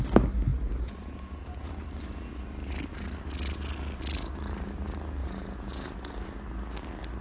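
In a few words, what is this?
cat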